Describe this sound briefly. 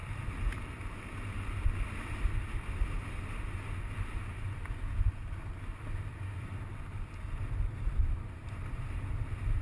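Wind buffeting a helmet-mounted camera during a fast mountain bike descent, with the rumble and hiss of tyres rolling over a dirt and gravel track and occasional sharp knocks from the bike.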